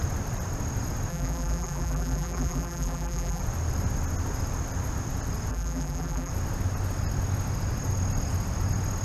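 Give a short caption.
Insects singing.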